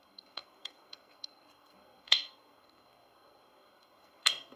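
Plastic parts of a coffee maker's water pump clicking as they are worked apart by hand: a few light clicks, then two sharp snaps about two seconds apart.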